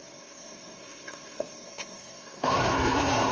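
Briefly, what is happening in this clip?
A few faint clicks over quiet background.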